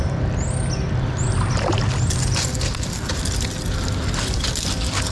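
A hooked smallmouth bass splashing and thrashing in shallow river water as it is fought to the bank, with irregular sharp splashes growing busier from about two seconds in, over a steady low rush. A few high chirps repeat near the start.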